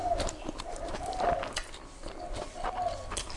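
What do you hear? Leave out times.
Close-miked chewing of a handful of rice and fried chicken.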